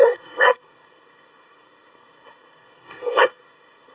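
Three short, pitched yelp-like calls, two in quick succession right at the start and a third about three seconds in, coming through video-call audio.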